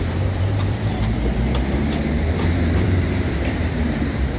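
Steady low rumble of street traffic, with a few faint ticks.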